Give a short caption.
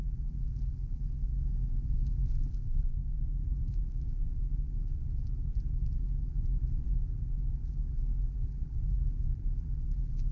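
1995 Ford Taurus driving along a road, heard from inside the cabin: a steady low rumble of road and engine noise, with scattered light clicks and ticks.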